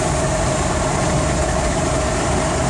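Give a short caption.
1999 Cummins 5.9-litre 24-valve turbo-diesel, running on an Edge Comp performance box set to level 5, pushed hard.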